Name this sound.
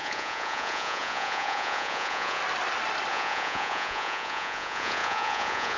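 applause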